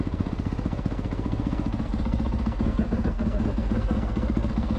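Dirt bike engine idling steadily, a fast, even beat of exhaust pulses.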